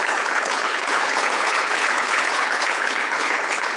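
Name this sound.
audience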